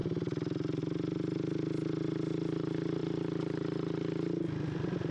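Suzuki AN400 Burgman 400cc single-cylinder engine running under way on a homemade pickup-coil and DC CDI ignition. The engine note is steady, then drops and turns uneven about four and a half seconds in.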